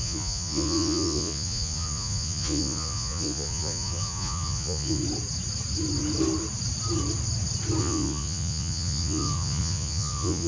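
Steady, high-pitched chorus of insects. Short, soft low sounds repeat about once a second underneath it.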